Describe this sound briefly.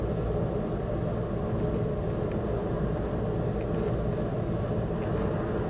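A steady low rumbling hum throughout.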